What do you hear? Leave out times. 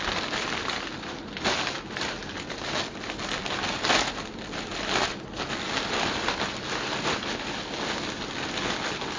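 Clear plastic bag crinkling and crackling as gloved hands handle it and work it open, with irregular sharper crackles throughout.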